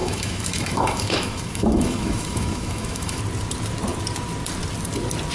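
Oak logs burning in a wood fire, crackling with scattered sharp pops, the loudest about a second in. A low thump comes about one and a half seconds in.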